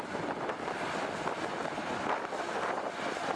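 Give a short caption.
John Deere 890A long-reach excavator's diesel engine running, heavily buffeted by wind on the microphone.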